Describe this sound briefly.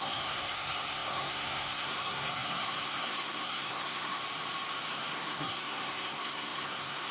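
Large vertical band saw at a sawmill running and cutting coconut-trunk (glugu) timber.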